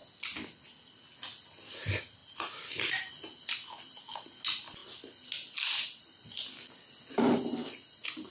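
Eating sounds: chewing and mouth smacks, with a hand working rice on a banana leaf. They come as irregular short clicks and soft bursts, the loudest two about five and a half and seven seconds in.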